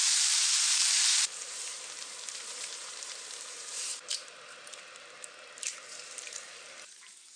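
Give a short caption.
Meat, sauce and rice sizzling in a nonstick frying pan, with a wooden spoon scraping and clicking against the pan now and then.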